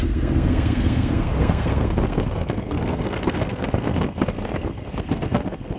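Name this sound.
motorcycle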